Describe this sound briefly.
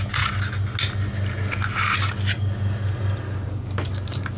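Small clicks, taps and light rattles of plastic and metal RC car parts being handled and unscrewed while the motor cover is taken off.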